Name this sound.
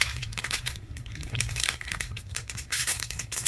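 snack wrapper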